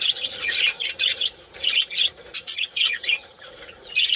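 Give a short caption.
A colony of budgerigars chattering in rapid, high chirps and warbles: the mating calls of the flock.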